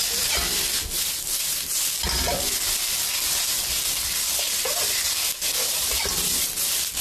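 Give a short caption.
Fried rice sizzling in an iron wok, stirred and turned with a metal spatula: a steady frying hiss with frequent scrapes and taps of metal on the pan.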